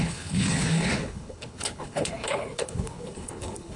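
Metal parts rattling and grating for about a second as a motorcycle rear shock absorber's mounting eye is worked onto its bolt, followed by a few light metal clicks as a socket wrench is fitted onto the nut.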